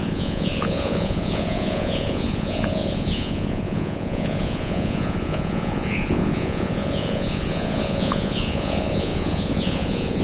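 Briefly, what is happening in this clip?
Birds singing: two runs of short, high chirps stepping down in pitch, over a steady low hum and background noise.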